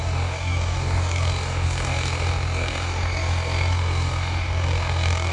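Diesel tractor engine idling steadily, low-pitched and even.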